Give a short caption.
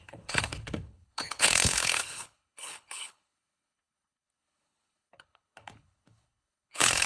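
Cordless 20V impact wrench with a 1/2-inch drive hammering car wheel lug nuts loose.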